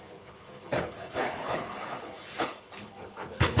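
Pots and kitchenware being moved about in a low kitchen cupboard: scattered knocks and scraping, with a cluster of sharper knocks near the end as a pot is pulled out.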